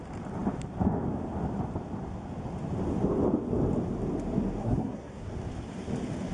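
Thunder rumbling during a winter thunderstorm, swelling about a second in and again around three seconds in, over a steady hiss of falling hail and rain with a few sharp ticks. The sound cuts off suddenly at the end.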